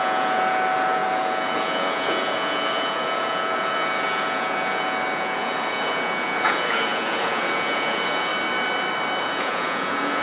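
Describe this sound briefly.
Electric forklift running with a milling machine on its forks: a steady hum with several thin whining tones from its motors.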